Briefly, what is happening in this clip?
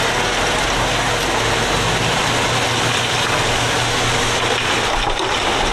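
Heavy diesel earthmoving machinery running with a steady engine drone.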